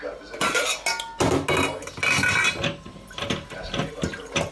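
Metal kitchenware clanking and clinking as it is handled, a burst of clatter with a short metallic ring, then a few lighter clicks.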